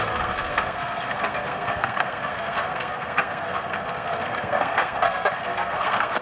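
Hitachi Zaxis 240N excavator working under load as its bucket tears a stump and roots out of the ground, the engine and hydraulics running with repeated cracks and snaps of breaking roots and wood. The sound drops away abruptly near the end.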